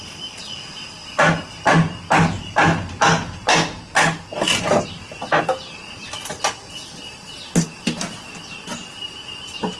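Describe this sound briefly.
Hammer blows on wood as slats are fixed onto a bamboo bed frame.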